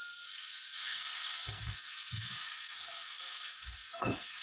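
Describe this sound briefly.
Mushrooms sizzling in a hot nonstick sauté pan while a silicone spatula scrapes them out into a bowl, with several sharp knocks of the spatula against the pan.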